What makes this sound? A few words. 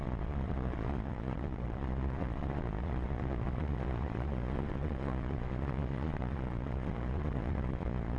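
car engine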